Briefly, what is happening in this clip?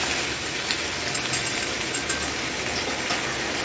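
Chopped vegetables sizzling as they stir-fry in an aluminium kadai over a gas burner.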